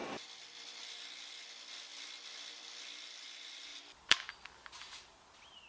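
Bench buffer with a wire wheel running with a faint steady hum; a little over four seconds in a rusty steel screw meets the spinning wheel with one sharp metallic click, followed by a few lighter ticks.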